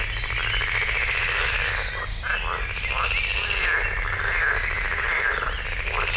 04:00 Berlin, Königsheide, Teich - pond ambience